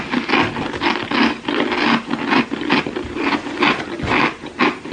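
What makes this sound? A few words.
chewing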